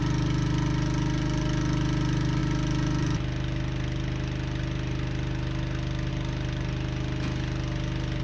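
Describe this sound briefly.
A small engine running steadily in the background, its drone jumping abruptly to a different pitch a few times.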